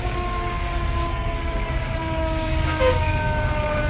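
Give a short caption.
Fire engine's mechanical siren coasting slowly down in pitch.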